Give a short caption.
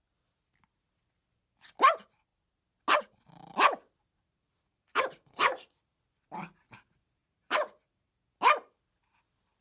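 Chihuahua barking.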